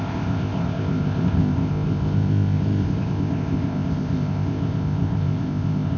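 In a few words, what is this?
combine harvester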